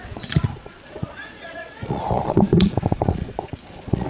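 Pitch-side sound of an amateur football match: faint shouts from players, a sharp knock about half a second in, then a cluster of loud thuds and knocks from about two seconds in.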